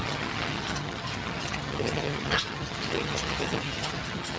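Steady rush of wind and water around a fishing boat, with scattered sharp knocks and splashes.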